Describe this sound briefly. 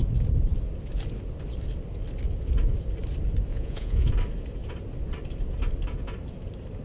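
Small songbirds feeding on seed on a snow-covered wooden porch board.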